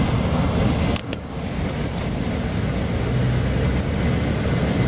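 Tour coach driving, heard from inside the cabin: a steady low engine drone and road rumble, with a short click about a second in.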